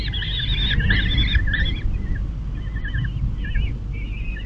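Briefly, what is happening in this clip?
Common kestrel chicks begging for food with rapid, high chirping calls almost without pause, as the female feeds them a mouse. A few low thumps come through.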